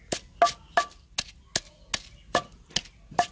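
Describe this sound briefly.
Wooden pestle pounding garlic and ginger into a spice paste in a stone mortar.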